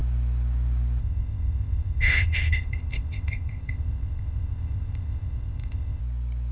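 Steady low electrical hum with faint, scattered computer mouse clicks. About two seconds in comes a brief, high chirping rattle that fades away as a run of quick ticks over about a second and a half.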